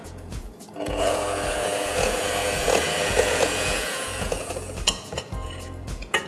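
Electric hand mixer switched on about half a second in, its motor whining steadily as the beaters work sugar and cookie dough ingredients in a glass bowl, then switched off suddenly about four seconds later. A few sharp clicks follow.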